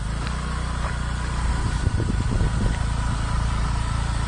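Motor scooter being ridden, its engine running steadily under a loud rush of wind on the microphone.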